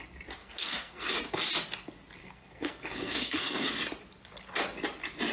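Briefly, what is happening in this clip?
Slurping up long strips of duck intestine.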